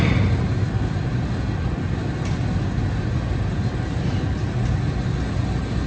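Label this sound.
vehicle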